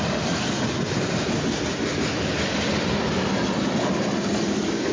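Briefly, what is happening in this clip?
BNSF covered hopper cars of a grain train rolling past close by: a steady rumble with the wheels clacking on the rails.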